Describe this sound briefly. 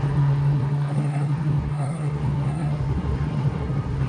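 Diesel railcar under way, heard from inside the car.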